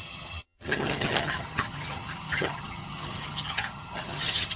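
Water splashing and dripping with scattered sharp clicks, over a steady low hum. It starts suddenly after a brief dead-silent cut.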